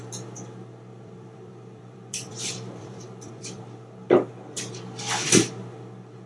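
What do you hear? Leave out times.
Light clicks and scrapes of an African grey parrot's feet and beak on the plastic top of a TV as it climbs down behind it.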